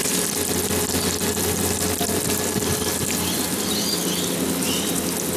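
Water trickling and spattering out of a sea kayak pump's outlet fitted with a flexible plastic flap, a crackly dribble that slowly tapers off.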